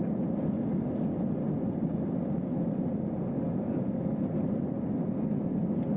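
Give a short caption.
Steady cabin noise inside an Airbus A320-232 climbing after takeoff: the even hum of its IAE V2500 turbofan engines and rushing air, with a faint steady tone running through it.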